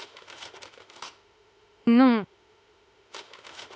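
A voice saying the single word 'non' (French for no), just after two seconds in, set between two short runs of quick, light clicks.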